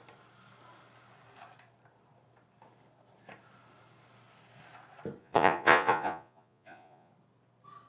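Soft rustle of hair drawn through a flat iron and brush, then, about five seconds in, a loud second-long clatter of hard plastic as the flat iron and brush are handled and put down.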